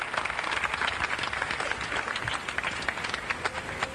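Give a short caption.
Audience applauding.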